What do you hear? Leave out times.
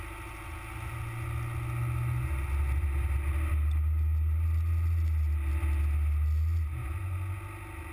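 Car driving on beach sand, heard from a camera mounted low on the body beside the front wheel: a steady low rumble of wind and tyre noise.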